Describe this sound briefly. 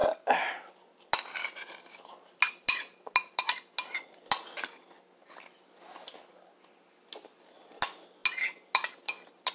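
Metal spoon clinking and scraping against a ceramic cereal bowl.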